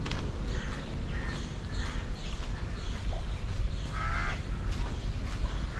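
Crows cawing: a series of short harsh calls, the loudest about four seconds in and again near the end, over a low steady rumble.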